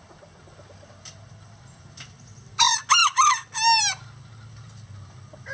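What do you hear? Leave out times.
Several roosters crowing in turn, about six crows in all.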